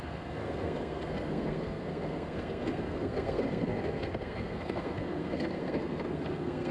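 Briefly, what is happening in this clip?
Skid-steer loader engine running steadily under load while clearing snow.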